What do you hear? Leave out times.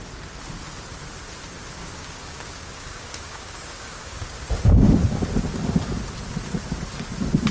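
Thunder over steady rain.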